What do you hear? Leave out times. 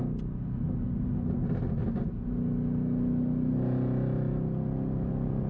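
2022 Camaro ZL1's supercharged 6.2-litre V8 through an H-pipe cat-back exhaust, heard from inside the cabin while driving.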